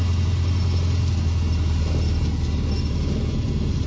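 Cessna 150's Continental O-200 four-cylinder engine running at low power, heard inside the cabin as a steady low drone, as the plane rolls on the grass after landing. The drone grows a little rougher about halfway through.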